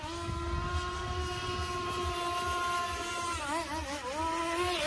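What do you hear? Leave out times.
Full-modified Zenoah 32cc two-stroke gasoline engine of an RC model speedboat running at high revs.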